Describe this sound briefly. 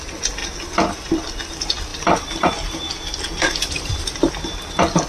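Wooden spatula stirring chicken pieces into thick gravy in a metal pan, with irregular knocks and scrapes of the spatula against the pan over a soft wet simmer.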